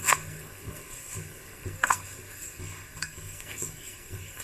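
Metal spoon stirring thick gram-flour batter in a bowl, with a few faint, scattered clicks as the spoon knocks against the bowl.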